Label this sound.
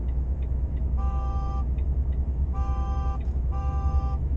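vehicle horn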